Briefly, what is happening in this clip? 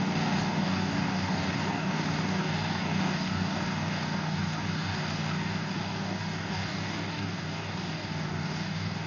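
Petrol engine of a Cub Cadet XZ5 L127 zero-turn ride-on mower running steadily while mowing.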